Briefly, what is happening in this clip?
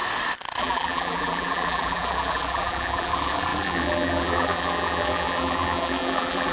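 A LEGO single-cylinder butterfly engine run on air from a vacuum cleaner hose.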